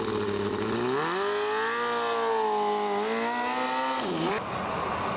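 Open-wheel race car engine running and revving: its pitch climbs about half a second in, holds, then drops and rises again. About a second and a half before the end it cuts abruptly to a steady rushing hiss of a high-pressure water jet spraying.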